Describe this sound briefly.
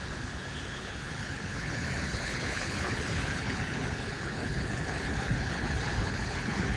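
City street traffic.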